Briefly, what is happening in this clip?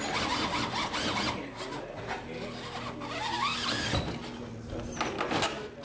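Electric motor and gears of a 1/10-scale RC rock crawler whining as it drives over the course, with people talking in the room.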